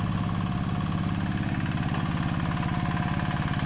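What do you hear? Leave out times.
Yanmar two-wheel hand tractor's diesel engine running steadily under load as it plows a flooded rice paddy, growing slightly fainter as it moves away.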